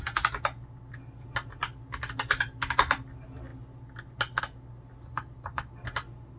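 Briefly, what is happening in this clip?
Typing on a Keycool KC84 mechanical keyboard with lubed Gateron KS9 Black linear switches, a steel plate and an ABS case: quick runs of keystrokes broken by short pauses, over a faint steady low hum.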